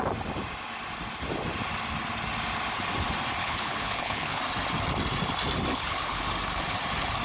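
John Deere 4020 tractor's six-cylinder engine running steadily at low speed as the tractor drives across gravel.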